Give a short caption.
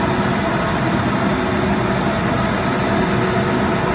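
Steady machine hum with hiss, unchanging throughout, with a few faint steady tones in it.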